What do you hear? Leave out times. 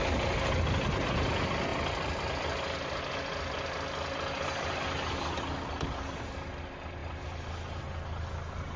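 DAF XF 106.460 truck's PACCAR MX-13 six-cylinder diesel idling steadily.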